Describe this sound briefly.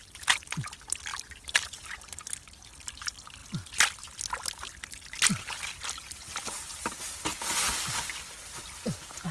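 Hands squelching and scooping through wet mud and shallow muddy water, with scattered sharp splats, plops and drips.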